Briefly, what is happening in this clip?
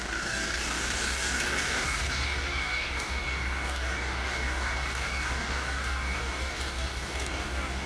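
ALCO diesel switcher locomotive running with a short train.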